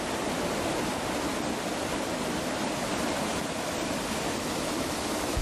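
Stream water rushing over rocks in a small cascade, a steady loud rush. A low rumble comes in near the end.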